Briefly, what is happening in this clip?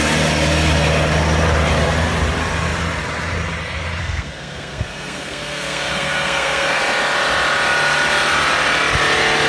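Off-road 4x4 pickup trucks driving up a deep-snow track one after another, engines revving hard as each climbs past close by, rising to a loud peak and fading away.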